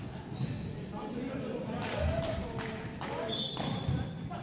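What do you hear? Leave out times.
Basketball game on a hardwood court: the ball bouncing, with repeated short thuds and knocks echoing in a large indoor hall.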